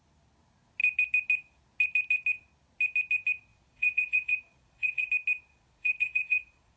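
Countdown timer app's alarm going off as it reaches zero: groups of four quick high-pitched beeps, repeating about once a second, starting about half a second in.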